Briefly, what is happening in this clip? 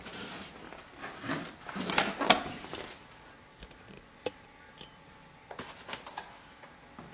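Cardboard packaging being handled by hand.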